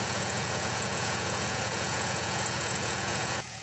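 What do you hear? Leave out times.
Tractor engine driving a wheat thresher through its shaft, both running steadily.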